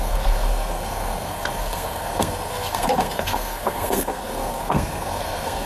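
SUV rear door shut with a single thud about four and a half seconds in, over a steady outdoor hiss, with a few softer clicks and knocks before it.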